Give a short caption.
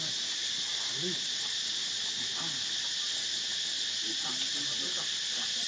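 Steady high-pitched drone of insects, unbroken and even in level, with faint low calls underneath.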